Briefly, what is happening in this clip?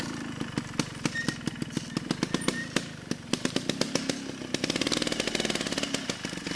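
Scorpa trials motorcycle engine revving up and down in short blips as the bike is ridden over rocks.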